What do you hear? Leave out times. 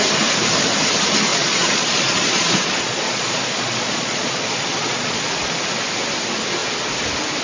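Waterfall pouring into a rocky pool: a steady rush of falling water.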